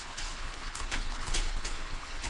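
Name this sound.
computer clicks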